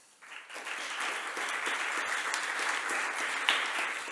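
Audience applauding. The clapping starts about half a second in and eases off slightly near the end.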